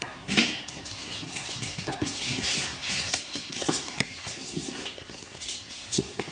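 Welsh Terrier puppies play-fighting and tugging at a slipper on a wooden floor, their claws clicking and scrabbling on the boards in quick, irregular scuffles.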